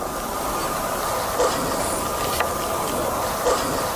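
Heavily amplified night-time forest recording: a steady noisy drone with hiss and a few faint ticks, played as a possible demonic growl.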